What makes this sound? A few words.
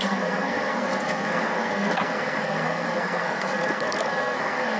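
machine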